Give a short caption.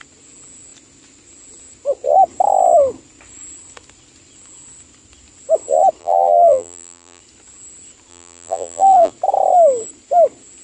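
Spotted dove cooing.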